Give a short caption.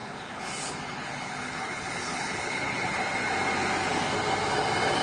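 Class 66 diesel freight locomotive hauling a loaded coal train on approach, its engine and wheels growing steadily louder as it nears, with a thin high whine over the rumble.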